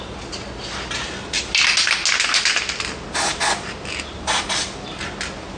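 Short hissing bursts of spray: a quick run of several bursts from about two seconds in, then two shorter bursts about a second apart.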